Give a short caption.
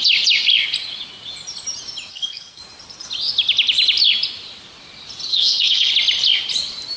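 A songbird singing.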